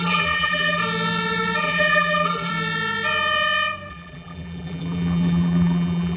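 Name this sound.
fire truck siren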